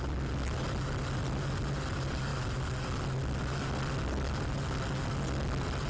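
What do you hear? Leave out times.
Yuneec Q500+ quadcopter's motors and propellers running steadily as it hovers low over water: a loud, even hum.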